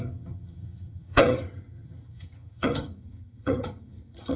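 A wrench working at the oil filter of a 7.3 diesel: five sharp metallic knocks and clanks, roughly a second apart, as the filter is worked loose.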